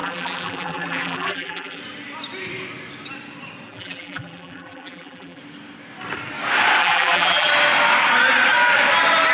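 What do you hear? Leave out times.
Basketball game sound in a crowded arena: crowd noise with voices over it, and the ball bouncing on the court.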